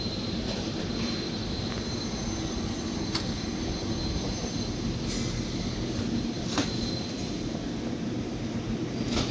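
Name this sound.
welding shop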